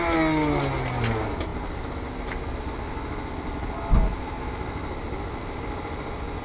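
A model airplane motor's tone glides steadily down in pitch and fades over the first second and a half, leaving a steady low noise. A single sharp thump comes about four seconds in.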